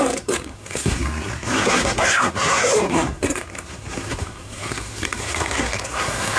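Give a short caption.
Close-miked ASMR handling of unboxing packaging.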